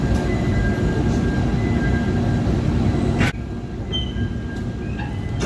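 Low, steady mechanical rumble of heavy vehicles or machinery at a truck loading area, with faint two-tone beeping repeating about once a second. About halfway through, a sharp click and the sound drops to a quieter background with a few short high squeaks, and a louder low hum comes in near the end.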